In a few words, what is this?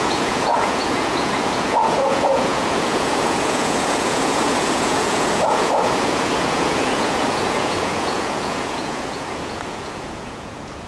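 river water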